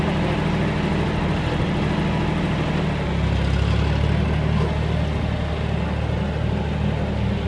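John Deere farm tractor's engine running steadily as the tractor moves off; the engine note changes and gets deeper about two and a half seconds in.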